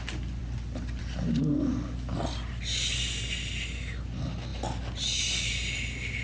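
A woman imitating snoring: a short snort-like voiced sound, then two long breathy hissing 'zzz' exhales.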